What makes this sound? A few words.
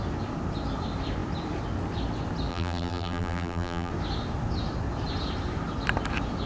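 bird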